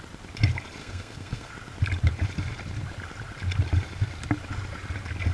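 Double-bladed paddle strokes splashing and dripping beside an inflatable packraft, with low knocks from the water and paddle against the raft. Heard from a camera mounted on the raft, with a stroke about every second and a half.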